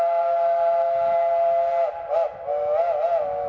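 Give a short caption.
Chime steam whistle of Shay geared steam locomotive No. 5.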